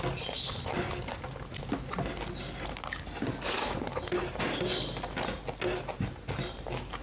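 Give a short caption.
Close-miked eating sounds of a man eating rice and side dishes with his hands: wet chewing, lip smacks and many small clicks.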